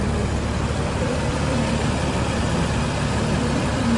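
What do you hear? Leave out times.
Audi RS5 Sportback's 2.9-litre twin-turbo V6 idling steadily.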